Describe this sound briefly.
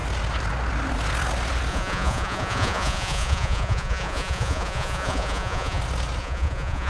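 Heavy-duty tow truck's diesel engine running steadily, a low drone with a wash of road-like noise over it.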